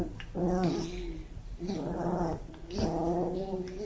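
Small dogs play-fighting, growling in about four drawn-out, wavering growls with short breaks between them.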